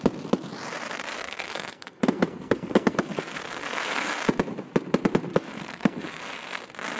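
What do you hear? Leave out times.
Aerial fireworks bursting in quick succession: a dense, unbroken run of bangs mixed with crackling.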